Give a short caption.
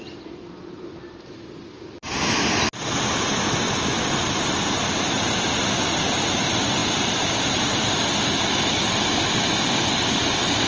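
Water pouring over the long weir of Kodiveri Dam.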